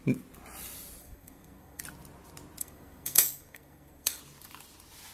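Pencil and paper handling on a granite countertop: a few sharp clicks and knocks, the loudest about three seconds in, with soft rustling of the paper sheets.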